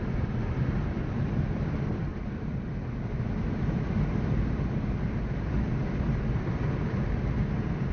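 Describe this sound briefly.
Steady low road noise inside a car's cabin at highway speed: tyre roar and engine drone blended into an even hum with no sudden sounds.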